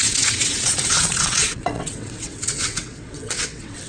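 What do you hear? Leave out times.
Metal garlic press and garlic cloves handled on a ceramic plate.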